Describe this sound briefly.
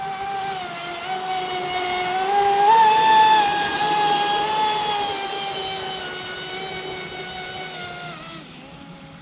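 Pro Boat Impulse 32 radio-controlled boat's brushless electric motor whining at speed.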